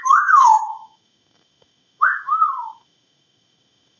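African grey parrot whistling two short phrases about two seconds apart, each sliding up and then down in pitch; the first is louder and has a hissy edge.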